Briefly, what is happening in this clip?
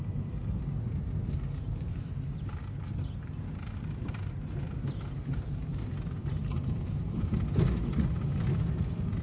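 Inside a car's cabin while it drives over a rough, overgrown track surface: a steady low rumble from the car and its tyres.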